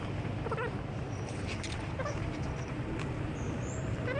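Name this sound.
street traffic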